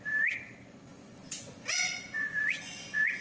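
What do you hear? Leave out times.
Caged ring-necked parakeets and conures squawking and chattering, with many calls overlapping over a steady low hum.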